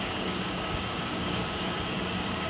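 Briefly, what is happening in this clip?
Steady hum and rush of running industrial machinery, a centrifugal pump and its electric motor, with a low steady tone under an even noise that doesn't change.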